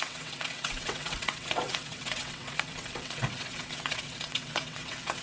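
Sliced pork sizzling in a hot frying pan, with many small irregular pops and crackles as it browns and renders its fat.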